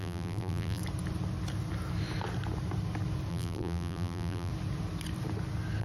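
Close-miked eating sounds from a meal of rice and fried duck eaten by hand: chewing with scattered small clicks and wet smacks, and one sharper click about three seconds in. A steady low hum runs underneath.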